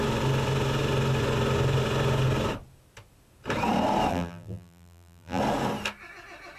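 A Ryobi cordless drill runs steadily for about three seconds and stops, then runs in two short bursts. Near the end a horse starts whinnying.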